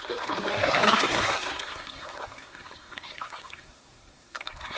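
Kayak paddle strokes splashing and dripping in calm water. The splashing is loudest in the first couple of seconds, fades almost to quiet about four seconds in, then starts again with small splashes near the end.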